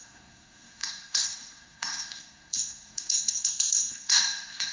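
Spoon and fork clinking and scraping against a plate while scooping rice: a few spaced clinks, then a quick run of clinks about three to four seconds in.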